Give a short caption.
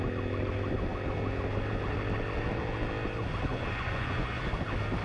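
Police motorcycle at speed.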